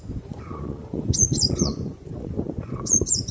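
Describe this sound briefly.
A sunbird bathing in a water bowl.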